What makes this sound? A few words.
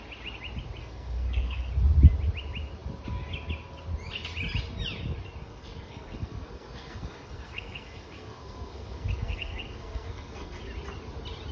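bird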